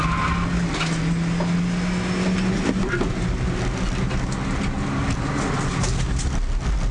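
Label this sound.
car engine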